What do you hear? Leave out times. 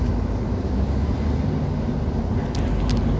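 Low steady hum heard from inside a tram car, with a few faint clicks.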